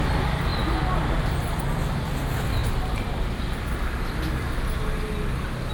Zhongzheng Rd., East Dist., Chiayi City - Walking on the road
Walking in the traditional market, Traffic sound, Bird sound
Chiayi City, Taiwan, 18 April 2017